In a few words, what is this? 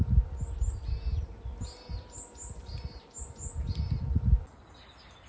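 bird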